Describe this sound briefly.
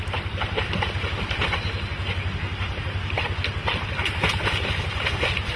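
A black retriever splashing and pushing through water and twiggy brush, with a steady crackle of small splashes and snapping twigs.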